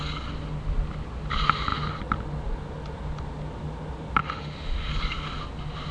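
A person sniffing twice close to the microphone, each breath lasting about a second, over a steady low hum, with a few faint clicks.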